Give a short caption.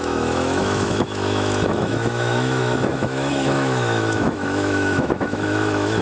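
Honda CRF100F dirt bike's small four-stroke single-cylinder engine revving hard under load up a steep grassy climb.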